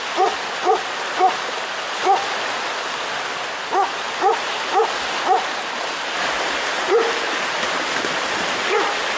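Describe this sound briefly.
Hunting dog barking steadily at moose, holding them at bay.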